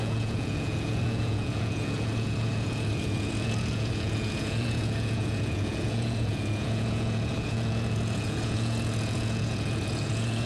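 Supercharged engine of a pulling tractor running loudly and steadily without revving, a steady high whine sitting over the deep engine note.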